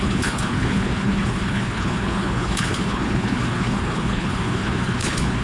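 Normally open push-button switches being pressed three times, about two and a half seconds apart, each press a pair of sharp clicks, switching a lamp through the relays of a multi-location lighting circuit. A steady low hum runs underneath.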